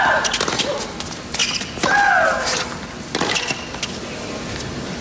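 A tennis rally on a hard court: sharp racquet strikes on the ball, a second or two apart. Two of the shots, at the start and about two seconds in, come with a loud, falling shriek from the player as she hits.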